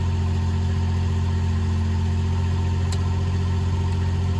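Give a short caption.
The engine of a Skyjack SJ7127 rough-terrain scissor lift runs with a steady hum while it drives the hydraulics.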